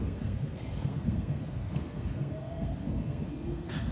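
A steady low rumble fills the room. Over it come a click at the very start and a brief rustle a little under a second in, as a cloth tote bag is handled.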